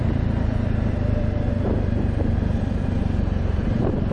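Jawa motorcycle's 293 cc single-cylinder engine and exhaust running at a steady, low-pitched note, heard on board the moving bike, with road and wind noise.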